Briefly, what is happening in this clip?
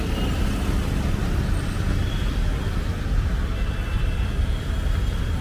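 Busy city road traffic: engines running and tyres hissing on a wet road, with vehicle horns tooting a few times.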